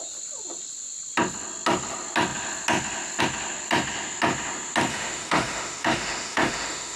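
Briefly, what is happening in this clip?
Hammer driving nails into a wooden roof frame.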